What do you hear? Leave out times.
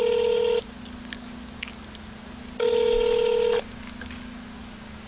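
Phone ringback tone from a smartphone's speaker as an outgoing call rings.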